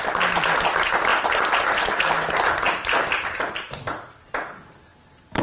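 Audience applauding, a dense run of hand claps that thins out and dies away about three and a half to four and a half seconds in.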